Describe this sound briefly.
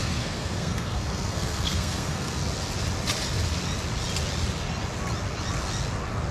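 Outdoor ambience of wild birds chirping now and then over a steady low rumble.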